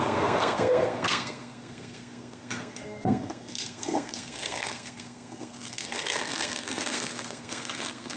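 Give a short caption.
Crinkling and rustling of wrapping being handled in irregular bursts.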